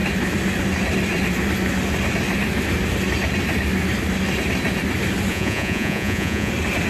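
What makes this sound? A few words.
freight train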